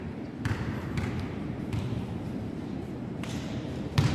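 A basketball being dribbled on a sports-hall floor: a few separate bounces at uneven spacing, the loudest near the end.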